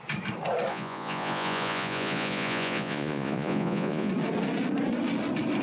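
Two U.S. Air Force Thunderbirds F-16 jets passing low overhead, their jet engine roar swelling about a second in and staying loud, with a high whistle falling in pitch as they go by.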